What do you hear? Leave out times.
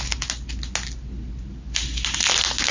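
Small clear plastic zip-lock bags of diamond-painting drills crinkling as they are handled and flipped through.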